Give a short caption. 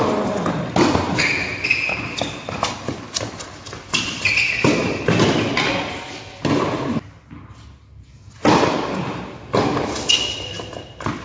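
Tennis balls being struck by rackets and bouncing on an indoor hard court during rallies, a string of sharp hits that echo around a large hall, with short quiet spells between points.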